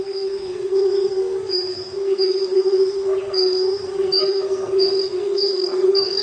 Manušice, Česká Lípa, Česko - Frogs
Severovýchod, Česká republika